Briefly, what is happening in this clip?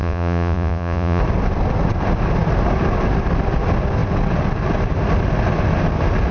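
2016 Mazda MX-5 Club's 2.0-litre four-cylinder engine running hard at track speed, heard from inside the cabin under heavy tyre and wind noise. It is steady and loud throughout, and the engine note rises a couple of times later on.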